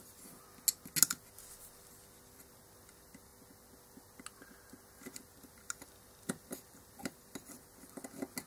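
Small screws and washers being handled and turned into the housing of a pressure-chamber PA horn driver with a hand screwdriver: scattered light clicks and taps, a couple about half a second in, then a quiet spell, then more of them through the second half.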